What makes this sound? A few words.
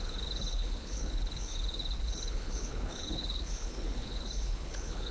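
insect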